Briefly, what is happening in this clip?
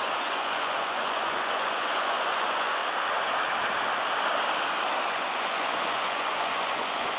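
River Artro in spate after heavy rain.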